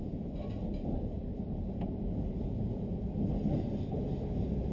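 Steady low rumble of a diesel local train running, heard from inside the passenger cabin: engine and wheels on the rails, with a few light clicks.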